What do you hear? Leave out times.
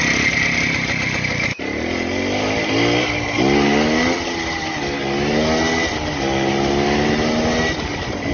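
Birds chirping and a thump in a quiet yard.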